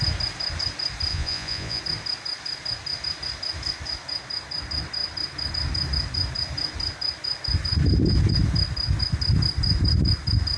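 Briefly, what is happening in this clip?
A cricket chirping in a steady, even pulse, with low rumbles that come and go.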